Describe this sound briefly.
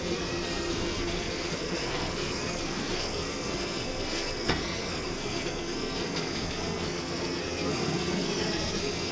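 Rolling pin pressing and rolling a slab of patisa (soan papdi) on a large metal plate, over steady noise.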